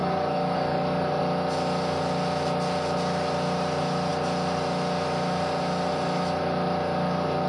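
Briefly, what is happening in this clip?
Air compressor for spray-varnishing running steadily with a constant motor hum. Over it come stretches of hissing air.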